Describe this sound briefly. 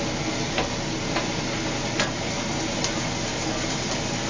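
Top-loading washing machine running, a steady even noise with a low hum. A few sharp clicks or taps sound over it.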